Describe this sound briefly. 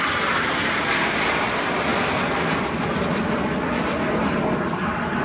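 Engines of a formation of jet display aircraft flying overhead.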